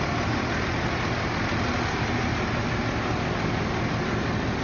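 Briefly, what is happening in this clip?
Heavy diesel engine idling steadily, a low even rumble.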